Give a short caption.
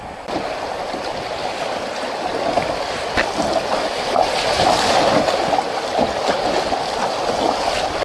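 River water rushing and splashing against a plastic kayak's hull as it runs through choppy broken water, with many small slaps and knocks.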